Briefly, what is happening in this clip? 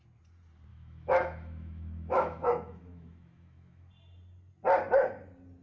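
German shepherd barking: seven short barks, mostly in quick pairs.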